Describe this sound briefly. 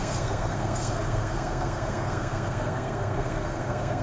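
Red-hot steel bayonet blade water-quenched to harden it.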